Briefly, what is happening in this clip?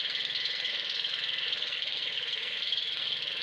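Pneumatic impact wrench hammering on a mild-steel bolt whose nut is held with a ring spanner.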